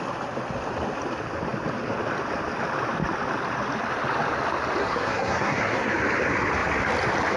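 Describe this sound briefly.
Swollen monsoon stream water rushing and foaming as it pours through a concrete channel into a hand-held push net, a steady torrent.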